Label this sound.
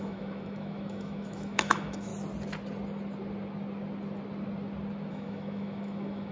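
room hum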